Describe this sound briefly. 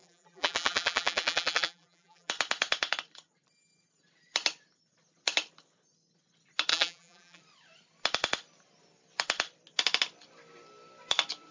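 Wooden mallet striking the handle of a wide wood chisel, cutting a hinge mortise in a pine board. The blows come as single sharp knocks and in bursts of fast, light taps.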